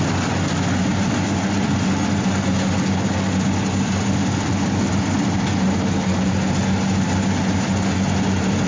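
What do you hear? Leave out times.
Kubota PRO 75G combine harvester's 75-horsepower diesel engine running steadily and loudly as the tracked machine works through a wet, muddy rice paddy.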